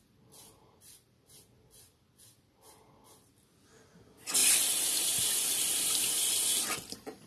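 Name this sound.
razor, tap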